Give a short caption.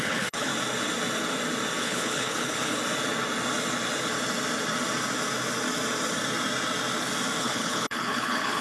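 Gas brazing torch flame hissing steadily while it heats a copper refrigerant pipe joint on a new fridge compressor.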